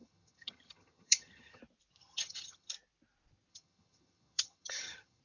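Handling noise of a marker and paper: several sharp clicks and a few short scratchy rustles.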